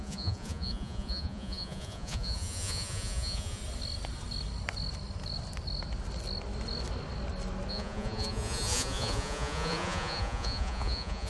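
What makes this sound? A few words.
cricket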